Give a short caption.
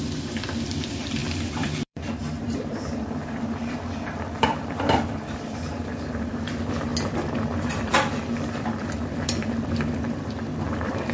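Chicken pieces frying in oil in a pan, with a steady crackling sizzle over a low hum.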